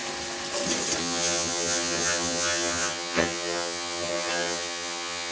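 Wooden spoon stirring simmering jaggery syrup in a karahi, with a faint steady sizzle, as the syrup cooks toward the thread stage. One sharp knock about three seconds in.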